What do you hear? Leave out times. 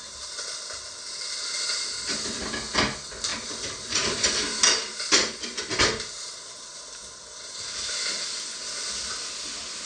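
Steady sizzling of food frying in a pan.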